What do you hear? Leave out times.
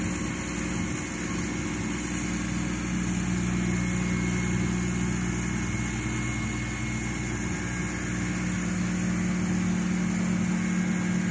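Tracked excavator's diesel engine running steadily at a constant speed while the machine works its hydraulics.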